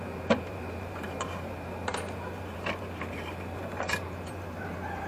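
A handful of sharp metallic clicks and taps as a hex key works the upper blade clamp of a Makita scroll saw and the loosened blade is freed.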